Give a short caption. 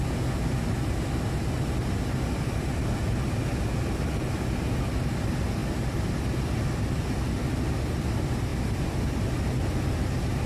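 Diesel locomotive's engine running steadily: an even low hum with a constant hiss over it.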